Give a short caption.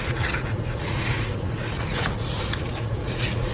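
Stiff, wrinkled watercolour-painted sketchbook pages of a handmade leather-bound journal being turned one after another, rustling and crinkling, with a couple of sharp paper snaps. A low steady hum runs underneath.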